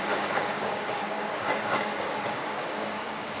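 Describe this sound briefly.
Thameslink electric multiple unit train running on the track, its wheels clicking over rail joints over a steady hum, getting gradually quieter.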